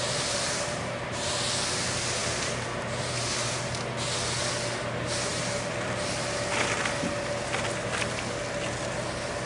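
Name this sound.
flowers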